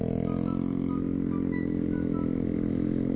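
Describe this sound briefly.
Honda CBR150R's single-cylinder engine running while riding, heard close up from the bike; its note drifts down slightly.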